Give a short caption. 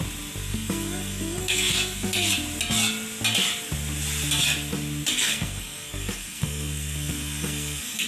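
Metal spatula scraping and tapping against a wok over and over, stir-frying bamboo shoots, bean sprouts and vegetables over a steady sizzle.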